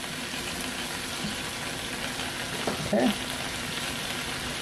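Sliced onions and bell peppers sizzling in olive oil in a stainless-steel skillet as they sauté: a steady frying hiss. A brief voice sound about three seconds in.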